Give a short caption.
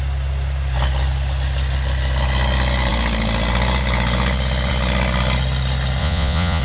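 Small crawler bulldozer's diesel engine running steadily under load, with several louder bursts of clatter and revving as it pushes soil.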